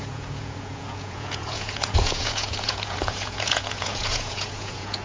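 Ribbon bows and scraps being handled and rummaged through in a small box: soft rustling with scattered light clicks from about one and a half seconds in, and one soft knock about two seconds in, over a steady low hum.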